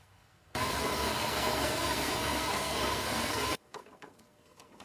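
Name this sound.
band saw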